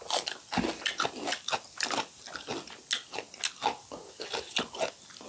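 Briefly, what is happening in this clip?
Two people biting and chewing raw cucumber slices.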